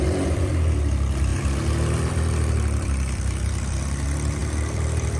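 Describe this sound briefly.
Ferrari 365 GT4 BB's flat-twelve engine idling, its revs rising and falling gently a few times.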